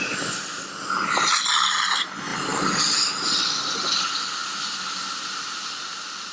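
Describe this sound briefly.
High-speed dental handpiece with water spray running a fine finishing bur on a front-tooth crown preparation: a steady hiss with a whine, stopping and restarting several times.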